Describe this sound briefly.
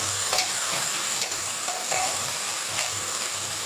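Blended spice paste of shallots, garlic, ginger and kencur sizzling steadily in a little hot oil in a pan, with a few short taps and scrapes of a utensil as it is stirred.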